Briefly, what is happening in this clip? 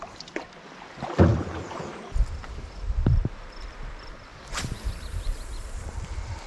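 Scattered knocks and rustles over quiet outdoor ambience.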